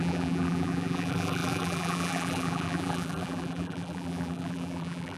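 An engine running, a little louder about half a second in and then slowly fading, cut off abruptly just before the end.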